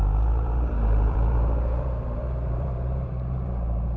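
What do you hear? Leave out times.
Large John Deere farm tractor diesel engines running and revving, one after another.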